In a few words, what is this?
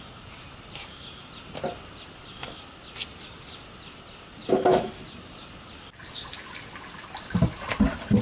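chainsaw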